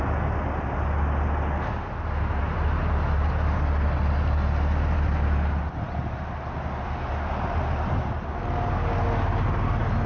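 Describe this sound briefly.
Steady road-traffic noise with a low rumble.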